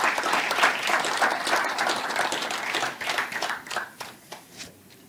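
Audience applauding, the clapping thinning out and dying away about four seconds in.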